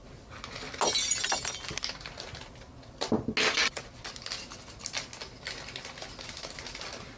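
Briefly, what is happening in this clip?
Small clear plastic bags crinkling in short rustles as metal fidget rings are taken out, with light clicks of the rings set down on a felt mat.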